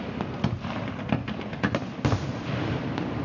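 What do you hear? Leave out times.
Aerial fireworks shells bursting over a lake: about a dozen sharp bangs at uneven intervals, some in quick pairs.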